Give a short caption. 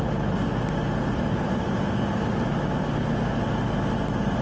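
Diesel engine of a Class 43 HST power car running steadily: a constant drone with several held tones.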